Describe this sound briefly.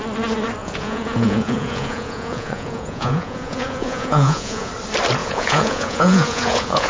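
Flies buzzing, single flies passing close and fading again now and then over a steady drone.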